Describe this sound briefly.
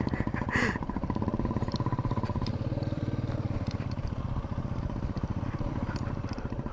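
Royal Enfield Meteor 350's single-cylinder engine running steadily at low revs in a low gear as the bike climbs a rough, rocky dirt track, with scattered knocks from the stony ground.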